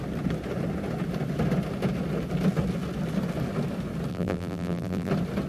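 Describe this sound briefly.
Rain pattering on a car's roof and windows, heard from inside the car as many fine, irregular ticks over a steady low hum.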